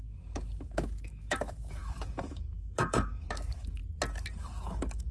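Wooden spoon stirring a thick creamy sauce in a stainless steel saucepan, scraping and knocking against the pot in irregular clicks, the loudest pair about two and a half seconds in, over a low steady hum.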